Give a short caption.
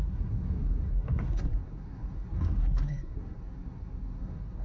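Road and engine noise inside a moving car's cabin: a steady low rumble.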